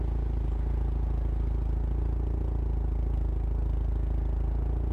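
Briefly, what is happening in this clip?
Turbocharged 2005 Mazda RX-8's two-rotor rotary engine idling steadily through its exhaust.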